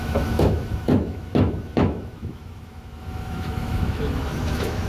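A framing nail gun fires four times into wooden roof framing, the sharp shots about half a second apart. A steady low engine rumble runs underneath.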